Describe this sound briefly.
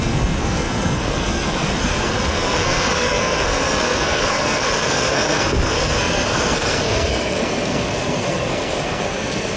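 Steady heavy rain with low rumbles of thunder, slowly fading.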